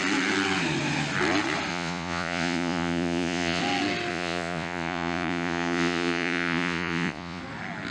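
Several 250cc motocross bikes racing past, their engines revving hard, the pitch climbing and falling with throttle and gear changes. The sound drops abruptly to a quieter, more distant engine note near the end.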